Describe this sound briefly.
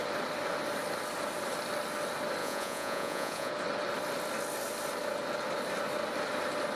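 Wood lathe running steadily while sandpaper is held against the spinning teak plate: a continuous rubbing hiss over the lathe's even hum.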